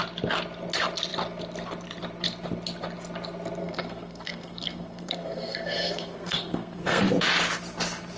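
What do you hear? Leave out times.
Close-miked eating sounds of pasta being chewed, with scattered clicks and scrapes of forks on the foil-lined table and a couple of louder mouth-noise bursts.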